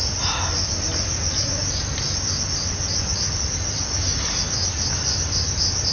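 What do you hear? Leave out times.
Steady, high-pitched insect chorus in forest.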